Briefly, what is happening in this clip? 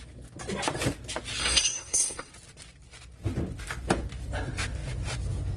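Metal clinks and knocks from a ring wrench being forced on a tight nut on the front suspension.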